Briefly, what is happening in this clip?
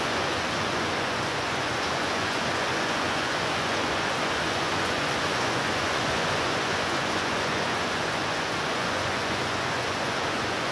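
Torrential thunderstorm rain pouring down in a loud, steady hiss.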